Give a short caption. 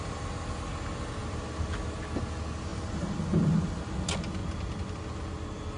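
Cat excavator's diesel engine idling steadily.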